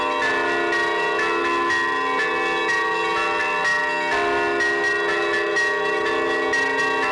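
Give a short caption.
Russian Orthodox church bells ringing a loud, continuous festive peal, the Easter trezvon: many bells of different pitches struck over and over, their tones overlapping and ringing on.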